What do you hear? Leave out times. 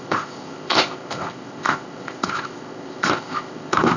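Hands handling 3D-printed plastic parts and small hand tools on a work mat, setting them down: about ten light, irregular knocks and clicks.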